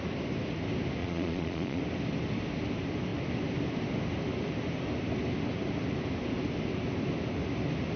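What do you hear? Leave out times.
Corn harvester running steadily as its header cuts and feeds in rows of dry corn stalks: a constant, loud machine drone that does not change.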